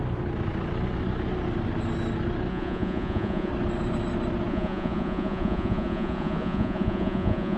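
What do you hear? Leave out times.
John Deere loader tractor's diesel engine running steadily while the front loader works a shear grab into the silage face, with a few faint ticks over it.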